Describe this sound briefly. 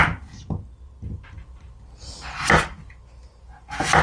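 Victorinox 8-inch chef's knife slicing through raw butternut squash and meeting a wooden cutting board.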